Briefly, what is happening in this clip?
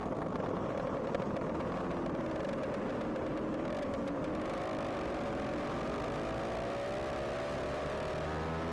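Vintage Lambretta scooter's two-stroke single-cylinder engine running steadily while riding.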